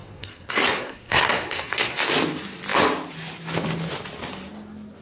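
Plastic courier parcel being cut and torn open with a box cutter, and a boxed phone pulled out of its foam sheet wrapping: a run of irregular crinkling and tearing rustles, the last of them about four and a half seconds in.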